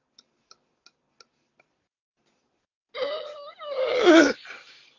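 A man laughing hard. For the first two seconds there are only faint short catches of breath, about three a second, then about three seconds in comes a loud, drawn-out wailing laugh whose pitch bends and falls at the end.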